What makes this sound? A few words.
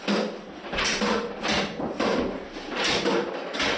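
knocking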